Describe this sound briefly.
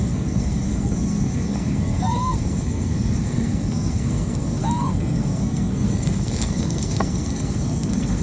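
Outdoor ambience in scrub.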